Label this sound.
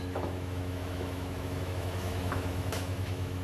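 chess pieces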